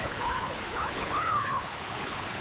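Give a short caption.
Shallow water rushing steadily down a sandstone rock slide, a continuous wash of noise.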